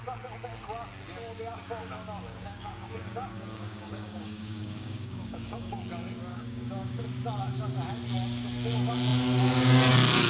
moto three free practice two ... maggotts ... dpa 4060s to Zoom H5 ...